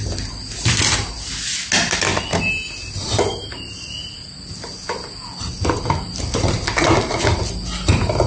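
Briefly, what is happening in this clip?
Workshop handling noises: wooden boards and a metal drill bracket being moved and set down, giving several knocks and clunks.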